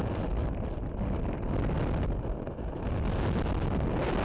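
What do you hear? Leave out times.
Storm wind of about 40–45 mph buffeting the microphone in a loud, steady low rumble, with gusts rushing through tall grass and trees.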